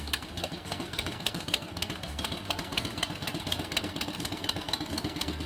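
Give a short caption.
1959 Harley-Davidson Panshovel V-twin running at idle with a rapid, slightly uneven firing beat, just started from cold.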